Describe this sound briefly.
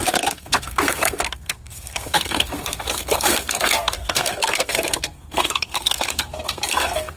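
Gloved hands rummaging through a pile of litter, with plastic bottles, wrappers and dry leaves rustling and crinkling as aluminum cans are picked out. Irregular crackles and clicks run throughout.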